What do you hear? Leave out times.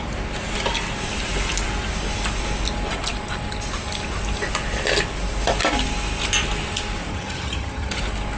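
A person eating rice by hand from a steel bowl.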